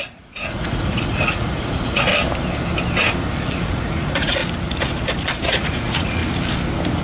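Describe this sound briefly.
Metal tongs clinking and scraping against the steel wire grate of a small drum smoker as rib halves are laid on it: scattered sharp clicks over a steady low hum.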